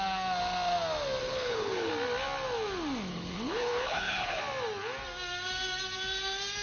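Pneumatic cut-off wheel whining as it cuts through a chrome-plated truck grille. Its pitch sags as the wheel bogs down in the cut, falling deepest about three seconds in and again briefly a little later, then it holds steady at a lower pitch.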